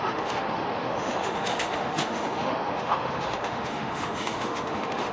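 Scattered light crackles and ticks of dry fallen leaves under a young dog's paws as it moves about on them, over a steady hiss.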